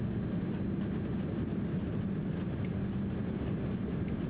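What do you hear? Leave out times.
Cabin noise of a Boeing 767-300 rolling off the runway after landing: a steady low rumble from the engines and the wheels on the pavement.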